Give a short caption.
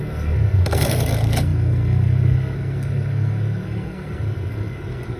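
Clear plastic wrap crinkling and crackling as it is pulled off a hard-shelled clutch bag.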